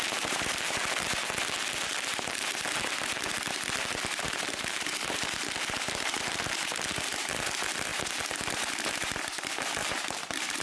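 A ground firework going off in a dense, continuous run of rapid small pops and crackles, stopping near the end.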